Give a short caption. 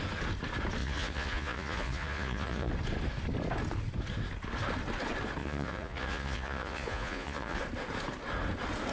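Wind buffeting the camera microphone as a mountain bike rolls fast down a loose dirt trail, with the tyres rumbling over the ground and frequent short clicks and knocks from the bike rattling over rocks and roots.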